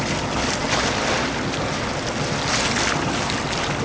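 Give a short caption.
Wind buffeting the microphone.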